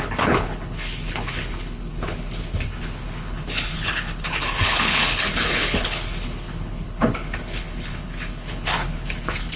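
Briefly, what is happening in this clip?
Kitchen handling noises: scattered clicks and knocks of the baking tray and cake tin, with several stretches of crinkling parchment paper as the baked cheesecake is handled.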